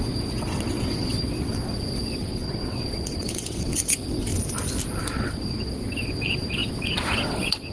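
Insects chirping in a steady, high-pitched drone, with one sharp click near the end as the baitcasting reel is handled.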